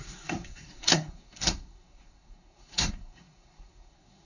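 A handful of sharp clicks and knocks as the ignition and controls by the steering column of a 1997 Rover Mini Cooper MPI are worked, with no whir of the electric fuel pump priming. The pump is not running, which later turns out to be a lost earth.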